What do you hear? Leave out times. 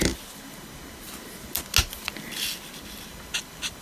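Scattered light taps and clicks of craft supplies handled on a tabletop: paper die-cuts and a marker picked up and set down.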